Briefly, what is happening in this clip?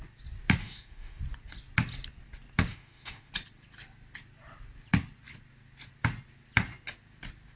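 Basketball bouncing on concrete paving slabs: a string of sharp bounces at uneven spacing during footwork drills.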